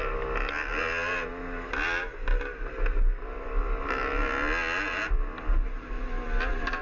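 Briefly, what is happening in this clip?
Greeves Hawkstone two-stroke single-cylinder scrambler engine running hard under load, its pitch rising and falling with the throttle. Heavy wind buffeting on the bike-mounted microphone.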